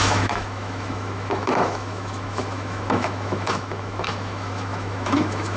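Scattered sharp clicks and knocks of hard plastic scooter floorboard trim and small parts being handled and fitted by gloved hands, over a steady low hum.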